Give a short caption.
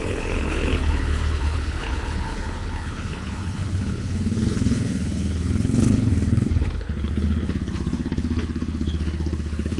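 Motorcycle engine of a motorcycle-sidecar tricycle running close by, a steady low drone throughout.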